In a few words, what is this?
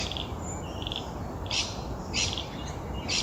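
animal calls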